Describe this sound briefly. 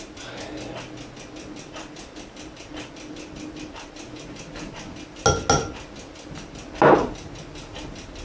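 A metal measuring spoon, a ceramic bowl and glass spice jars being handled.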